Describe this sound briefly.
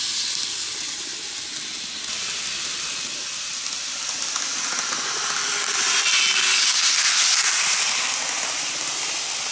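N-gauge model trains, Shizuoka Railway A3000 and 1000 series models, running on curved superelevated track.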